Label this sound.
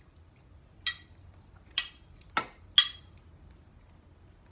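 spoon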